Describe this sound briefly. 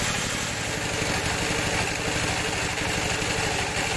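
Band sawmill running steadily: a loud, continuous mechanical drone and whir.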